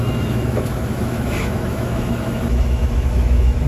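A steady low mechanical hum with a faint rushing haze over it, growing louder and heavier about two-thirds of the way through.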